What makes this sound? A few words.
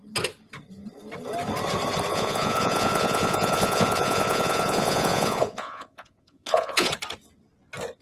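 sewing machine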